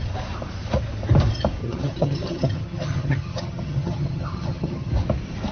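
Scattered light clicks and knocks of a screwdriver and hand working at the centre bolt of a twin-tub washing machine's plastic pulsator, to take the pulsator off.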